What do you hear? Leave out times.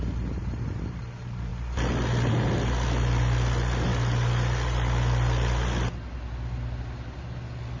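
Military vehicle diesel engines idling with a steady low hum.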